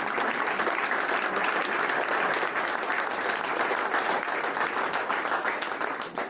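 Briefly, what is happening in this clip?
Audience applauding.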